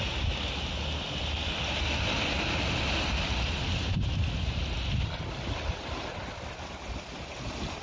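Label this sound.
waves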